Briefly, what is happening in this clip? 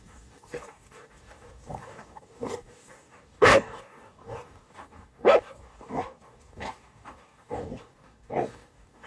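Dogs barking in short, sharp bursts during rough chasing and wrestling play.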